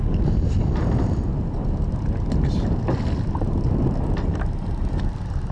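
Steady low rumble on a party boat: wind buffeting the GoPro microphone, with the boat's own drone underneath and a few faint distant voices.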